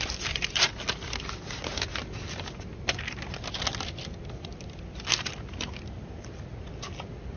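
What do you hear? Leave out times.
Intermittent crinkling and tearing handling noise.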